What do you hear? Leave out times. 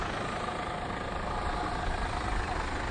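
Tram running along the track: a steady rumble of wheels on rails.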